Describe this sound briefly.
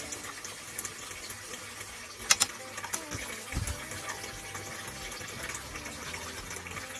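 Miso ramen soup simmering in a frying pan on a gas stove: a steady bubbling hiss.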